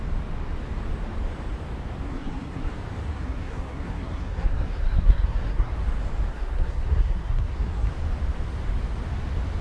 Bon-Secours, Marseille, France - ambiance terrain brûlé
camions pathak flûte
a-l.s, r.g, e.v roms